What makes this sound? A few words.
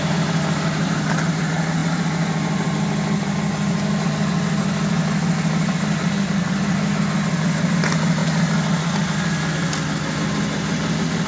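car engine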